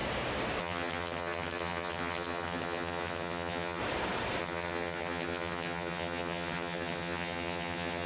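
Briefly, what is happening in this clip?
River water rushing over shallow rapids, a steady rush.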